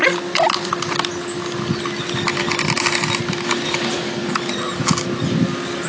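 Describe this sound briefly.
Screwdriver and a vacuum cleaner's plastic housing clicking and knocking as screws are taken out and the casing is handled.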